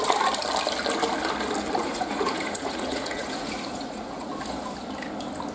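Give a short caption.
Western-style toilet flushing.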